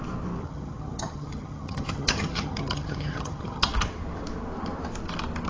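Computer keyboard keys pressed in short, irregular clicks as shortcut keys are entered, over a low steady hum.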